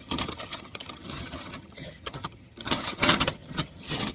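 Paper takeout bag rustling and crinkling in uneven spurts, loudest about three seconds in.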